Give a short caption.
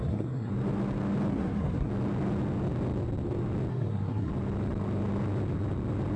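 Steady loud noise with a low, even hum underneath, unchanging throughout; nothing stands out from it.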